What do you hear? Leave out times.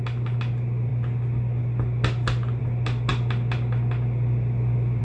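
Clear acrylic stamp block tapped again and again on ink pads while inking a leaf stamp.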